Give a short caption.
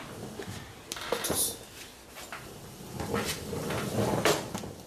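Handling noises: scraping and clunks of things being moved.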